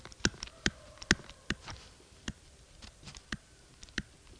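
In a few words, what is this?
touchscreen tapping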